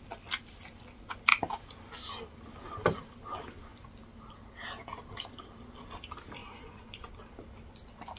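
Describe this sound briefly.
Close-up eating sounds of a man chewing soft yam fufu and egusi soup, with irregular wet smacks and clicks from the mouth.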